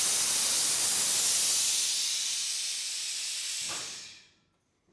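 Air-ride suspension dumping air: a loud hiss of air escaping from the air bags as the truck is lowered all the way down (slammed), slowly weakening and dying away about four and a half seconds in.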